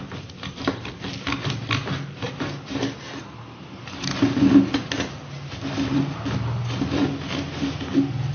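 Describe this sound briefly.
Large chef's knife cutting through a roast pork knuckle's crisp crackling skin on a wooden cutting board: irregular crunching and scraping, with sharp knocks of the blade and carving fork against the board and bone.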